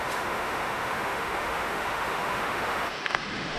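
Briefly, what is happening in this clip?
A small woodland stream running over a little cascade, a steady watery hiss.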